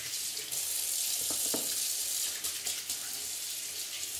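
Kitchen tap running into a stainless-steel sink while hands are washed under the stream, with a light knock a little under two seconds in.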